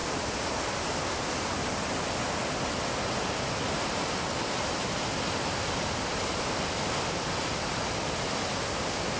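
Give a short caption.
Steady roar of whitewater rapids on a large mountain river.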